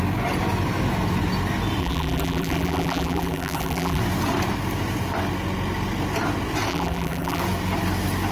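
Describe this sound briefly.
JCB backhoe loader's diesel engine running steadily under load as the backhoe bucket digs into very hard, rocky ground, with irregular knocks and scrapes of the bucket on stone.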